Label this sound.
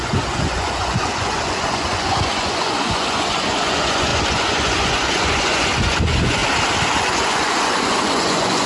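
waterfall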